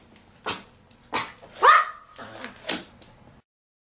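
Toy poodles yipping and barking in excitement: a run of short, sharp yips about every half second, the loudest just before two seconds in. The sound cuts off shortly before the end.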